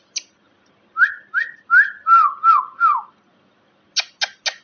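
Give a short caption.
Clear whistled notes in short runs of quick rising and falling calls.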